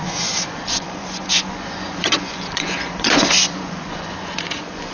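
Handling sounds on an antique Husqvarna Freja hand-crank sewing machine: scattered light clicks, a sharp click a little after two seconds, then a short clatter just after three seconds, the loudest sound.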